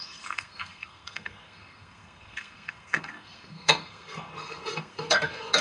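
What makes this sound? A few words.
spoon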